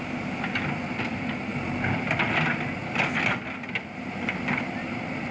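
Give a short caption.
JCB 3DX backhoe loader's diesel engine running steadily while the backhoe works.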